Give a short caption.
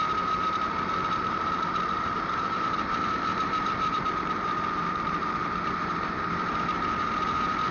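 Rental go-kart engine running at race pace on track, its pitch rising and falling with throttle and speed through the corners.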